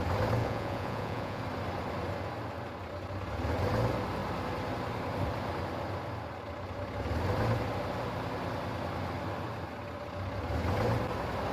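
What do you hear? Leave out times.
Star 200 truck's cold six-cylinder diesel running at a fast idle just after a winter cold start.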